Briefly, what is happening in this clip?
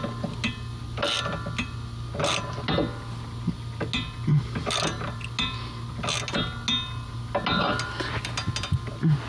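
Socket ratchet wrench clicking in short, irregular strokes as a bolt is tightened to draw a part into the wheel hub.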